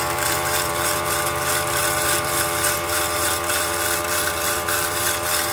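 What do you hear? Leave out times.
Electric chain hoist motor running with a steady whine while it lifts a dozer radiator on chains.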